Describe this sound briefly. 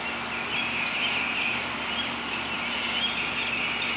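Outdoor ambience: a bird chirping in quick, repeated high phrases, over a steady low hum.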